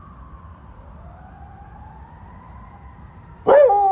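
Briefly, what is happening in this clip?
Siberian husky howling.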